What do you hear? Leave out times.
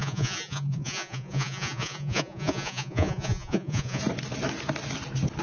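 Plastic wrapping on packs of tissues crinkling and crackling as the packs are torn open and handled.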